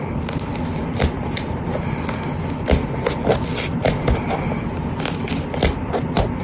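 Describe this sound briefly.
Unboxing by hand: a small cardboard box's seal peeled and torn open, with many scattered sharp clicks, taps and crinkles of cardboard and plastic packaging, over a low steady background hum.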